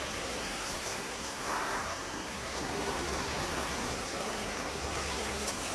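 Summer meadow ambience: a steady soft hiss with faint, intermittent high insect trills, and a short soft sound about one and a half seconds in.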